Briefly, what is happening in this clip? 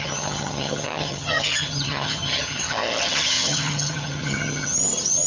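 Wild birds calling through the whole stretch: many short high chirps.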